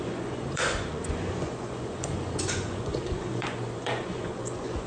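A metal spoon clinking and scraping against a ceramic casserole dish and a salsa container while salsa is spooned out and spread. There are a few sharp clinks, the loudest about a second in, and a short scrape midway.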